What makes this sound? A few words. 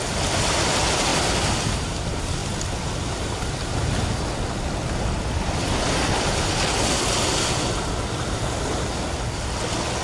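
sea waves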